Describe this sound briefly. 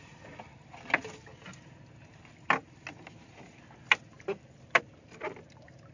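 Irregular sharp knocks and taps on the hull of a small wooden outrigger boat as a gill net is hauled aboard by hand, over a faint steady low hum.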